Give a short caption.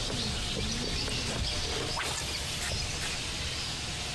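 Open-air ambience: a steady low hum with a thin, steady whine above it, and scattered light clicks and faint chirps.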